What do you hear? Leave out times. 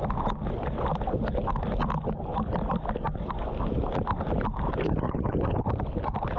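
Waterfall pouring onto and around the camera and splashing into the pool: a dense, steady rush of water with a constant crackle of drops striking close to the microphone.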